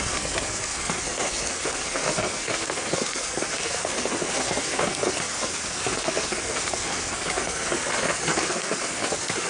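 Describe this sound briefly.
Steady rain falling, heard as an even hiss full of many separate drop ticks.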